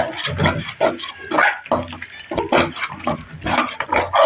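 Spoon stirring semolina through hot ghee and sugar syrup in a karahi: irregular wet scrapes and knocks against the pan, loudest near the end.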